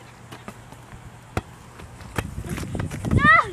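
A volleyball being thrown and landing, giving a few sharp separate knocks, followed near the end by a girl's short loud exclamation that falls in pitch.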